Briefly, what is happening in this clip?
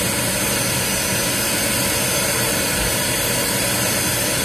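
Bissell Spot Clean portable carpet extractor running steadily with a loud suction whoosh.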